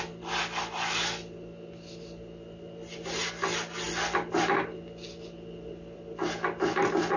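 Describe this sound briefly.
Hand scrubbing the rusty burner plate of an electric hot plate with a lemon and baking soda paste, in runs of quick rubbing strokes with short pauses between them.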